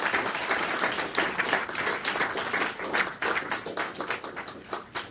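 Audience applauding, a dense patter of many hands clapping that thins and fades out near the end.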